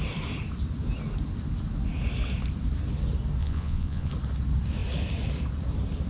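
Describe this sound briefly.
An insect trilling steadily in one high, unbroken tone, with a low rumble underneath.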